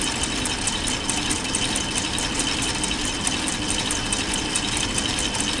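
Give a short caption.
K'nex four-cylinder model engine running steadily: its plastic gears and moving parts make an even, rapid clicking whir with no change in pace.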